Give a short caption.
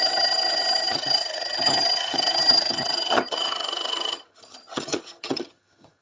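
Mechanical bell alarm clock ringing steadily while a hand fumbles at it with a few knocks.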